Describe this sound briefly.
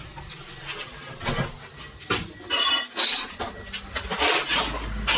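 Hand tools clinking, knocking and scraping against hard objects in a run of short irregular sounds.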